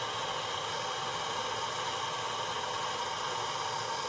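Handheld propane torch burning with a steady hiss, its flame aimed into a wood cook stove's firebox to pre-warm the flue.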